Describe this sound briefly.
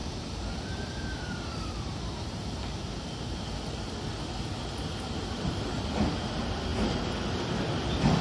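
E231 series electric commuter train starting off from the platform.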